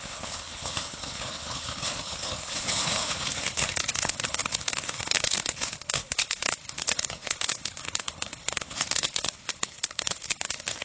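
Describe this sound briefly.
Ground fountain firework spraying sparks.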